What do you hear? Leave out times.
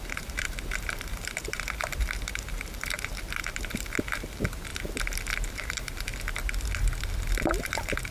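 Underwater ambience among pier pilings: irregular sharp clicks and crackles, a few louder snaps among them, over a steady faint hiss.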